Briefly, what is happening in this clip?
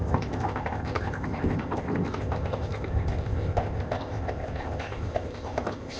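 A dog chewing a large piece of raw kale: faint, irregular crunchy clicks.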